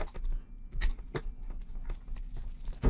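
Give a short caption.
Old electrical tape being peeled and torn off the steel anvil of an air impact wrench: irregular crackling and ripping with scattered sharp clicks as the tape and the tool are handled.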